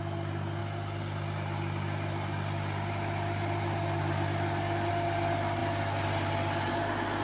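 Massey Ferguson 254 tractor's diesel engine running steadily while it works through a flooded paddy field on cage wheels, growing a little louder as the tractor comes closer.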